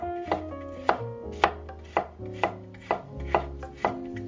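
Chinese cleaver slicing garlic cloves on a wooden cutting board, each cut knocking on the wood at about two chops a second.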